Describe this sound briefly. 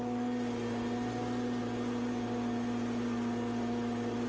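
Commercial stand-on mower engine running steadily while mowing grass, a constant drone that holds one pitch throughout.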